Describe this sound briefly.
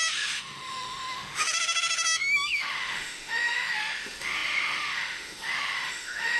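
Moluccan cockatoo screaming while held by a wing: two long harsh screeches.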